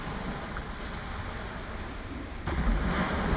S W Coast Path, Swanage, UK - Swanage Beach
Morning meditation on Swanage beach. Recorded on a matched pair of Sennheiser 8020s, Jecklin Disk and SD788T.